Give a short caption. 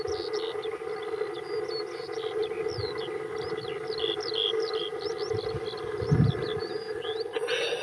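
Small songbirds chirping and singing without pause in quick, high notes and trills over a steady low hum.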